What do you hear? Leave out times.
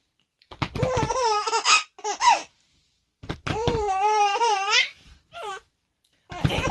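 Baby laughing in about five high-pitched, wavering bursts, with short silent pauses between them.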